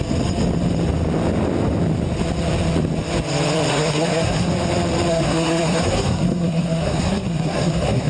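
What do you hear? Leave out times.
Blade 350 QX quadcopter's brushless motors and propellers buzzing steadily in flight, heard from the onboard camera, with the pitch wavering up and down as the throttle shifts.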